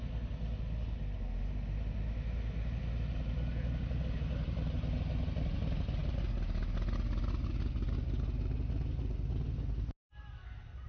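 Shelby Cobra-style roadster's V8 running through its side-exit exhaust pipes as it drives slowly past, loudest as it goes by about five and a half seconds in. The sound cuts off abruptly near the end.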